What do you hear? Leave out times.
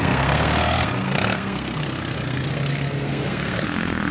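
Sport quad (ATV) engines revving up and down repeatedly as riders spin donuts, the engine note rising and falling over and over.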